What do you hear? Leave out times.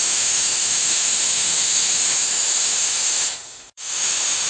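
Hand-held gravity-feed sandblasting gun blasting abrasive with compressed air.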